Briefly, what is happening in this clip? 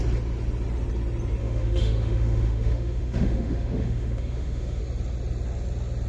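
Diesel engines of a JCB 3DX backhoe loader and a Powertrac 434 DS tractor running steadily with a heavy low rumble.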